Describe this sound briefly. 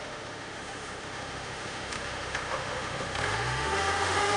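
Off-road 4x4 engine revving hard as the vehicle works its way up a steep muddy slope.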